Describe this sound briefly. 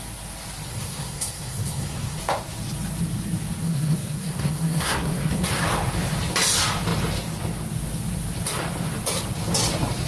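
Peanuts deep-frying in oil in a metal wok, a steady sizzle, with a metal spatula scraping and knocking against the wok as they are stirred.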